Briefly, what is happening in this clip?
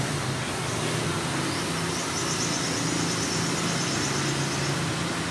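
Steady background vehicle traffic noise with a low, even hum.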